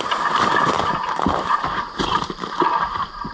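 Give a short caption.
Footsteps crunching and scuffing on loose sandstone rubble, dry leaves and twigs as someone climbs a rocky slope.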